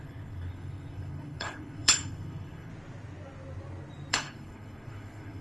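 A metal spoon clinks against glass as sauce is spooned from a bowl and spread over a glass baking dish. There are several sharp clinks: the loudest about one and a half seconds in, another about four seconds in, and fainter ones before and near the end. A low steady hum runs underneath.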